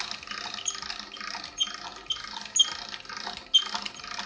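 Hand-cranked stainless steel pasta roller turning as a sheet of dough is rolled through it, its gears clicking repeatedly with the crank, the dough being thinned on a narrower roller setting.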